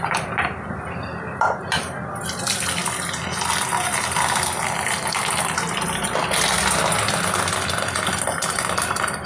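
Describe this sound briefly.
Spatula stirring thin cooked dal in a steel pressure cooker: liquid sloshing and swishing.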